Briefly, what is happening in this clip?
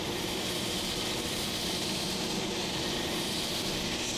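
Belt grinder running with a small-wheel attachment, a knife handle assembly of titanium liners and scales pressed against the 120-grit belt to grind its edges flush. A steady motor hum sits under the rasp of the abrasive, which surges each time the piece is pressed on.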